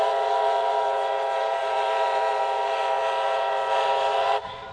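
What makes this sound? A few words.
train whistle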